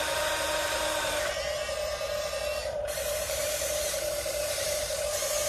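Electric motors and gearboxes of a Huina 1593 RC excavator whining steadily as it works its boom and bucket, with a higher whine coming in over the first second and a half and again near the end.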